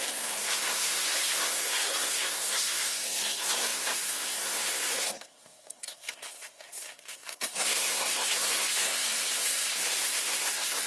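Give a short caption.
Pressure washer spraying water in a steady hiss over the hum of its pump.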